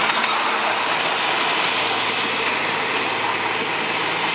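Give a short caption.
Miniature 7¼ inch gauge GP40-outline diesel locomotive running steadily along the line, a steady low engine hum over a constant rushing noise of the moving train.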